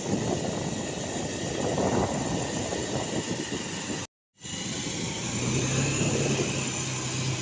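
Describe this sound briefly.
Bajaj Pulsar 220 motorcycle's single-cylinder engine running while riding along, with wind rushing over the microphone.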